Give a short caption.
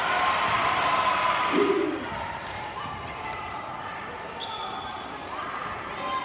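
Gymnasium sound of a basketball game: a ball dribbling on the hardwood court, sneakers squeaking, and players and spectators calling out.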